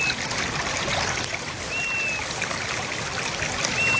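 Steady rushing noise like a running stream, with a short high whistle, dipping slightly at its end, heard three times about two seconds apart.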